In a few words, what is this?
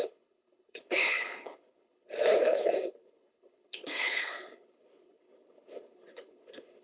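slurping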